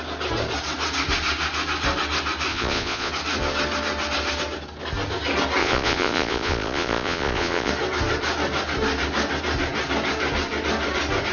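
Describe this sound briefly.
Rapid, steady scrubbing and rubbing of a white shoe being cleaned by hand.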